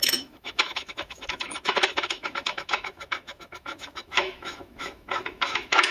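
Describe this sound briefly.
Metal hand tools clinking, clattering and scraping while a motorcycle's rear wheel is taken off.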